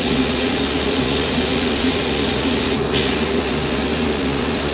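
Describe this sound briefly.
Airbrush spraying paint, a steady hiss of air that breaks off briefly several times as the trigger is let go, over a steady low hum.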